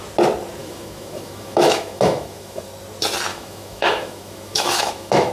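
Metal spoon tapping and scraping against a stainless steel flour sifter and a ceramic bowl as flour is spooned into the sifter: six or seven short knocks, about a second apart.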